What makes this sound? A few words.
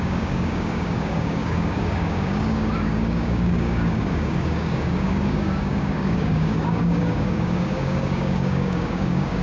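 traffic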